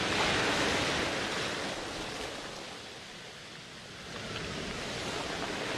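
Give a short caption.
Ocean surf: waves wash in and draw back.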